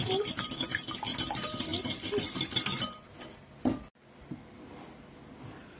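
Metal wire whisk beating an egg in a glass bowl: rapid clinking and scraping of the wires against the glass for about three seconds, then it stops. A single sharp knock follows about a second later.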